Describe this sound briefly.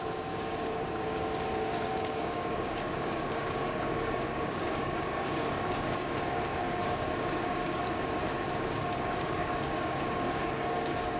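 New Holland T4.100 tractor's diesel engine running steadily under load while pulling a chisel plow through the field, a constant drone with a steady whine over a dense mechanical rattle from the tractor and hitch.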